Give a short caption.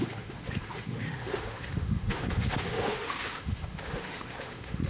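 Wind rumbling on the microphone, with irregular thumps, rustles and water sloshing as a wet carp retainer sling is handled and dipped at the water's edge.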